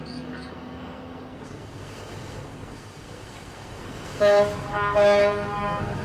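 River cruise ship's horn sounding two short blasts about halfway through, loud and pitched, trailing off afterwards.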